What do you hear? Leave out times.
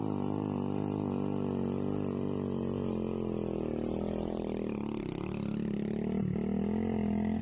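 Small motorcycle engine running while hauling a load of cassava roots.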